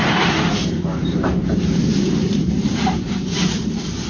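Poplar board sliding and scraping across the boards in a stack for about a second, followed by a few light wooden knocks as it is handled.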